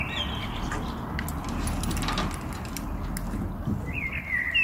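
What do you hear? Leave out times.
Footsteps knocking on a floating harbour pontoon over a steady low background rumble.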